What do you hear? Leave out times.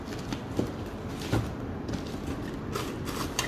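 Bubble wrap crinkling as hands fold and press it around a cardboard box.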